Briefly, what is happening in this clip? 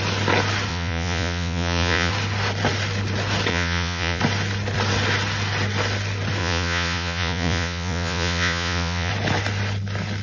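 A soapy sponge squeezed and kneaded by rubber-gloved hands in a basin of foam: continuous wet squelching and crackle of suds.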